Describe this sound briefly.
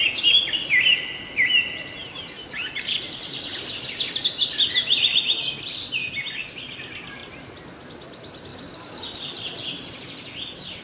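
Songbirds chirping and singing: quick high trills and falling runs of chirps.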